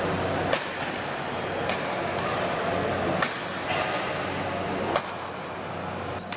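Badminton rally: rackets strike the shuttlecock five times in sharp smacks, roughly one every one to one and a half seconds. Short high squeaks of shoes on the court floor come between the hits, over a steady low hum and murmur.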